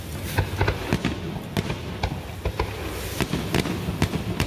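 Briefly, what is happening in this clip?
Aerial fireworks shells bursting in a professional display.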